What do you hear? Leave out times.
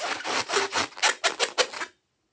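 Hands squeezing and rubbing a filled rubber balloon, giving dense crackling and squeaking in two stretches with a pause between.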